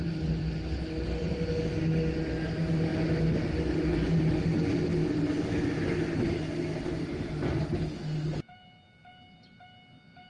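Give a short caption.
Two-car Randen tram running along street track amid road traffic.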